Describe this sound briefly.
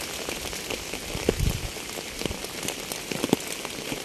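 Steady rain falling on a surface, with a constant hiss and many individual drops ticking.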